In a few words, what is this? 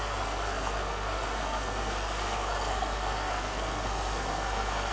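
diesel engine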